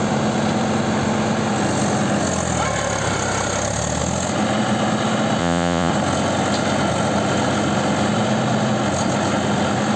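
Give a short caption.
Mahindra 265 DI tractor's three-cylinder diesel engine running hard as it tries to haul a loaded trolley out of deep mud. Its pitch rises and falls several times as the revs change.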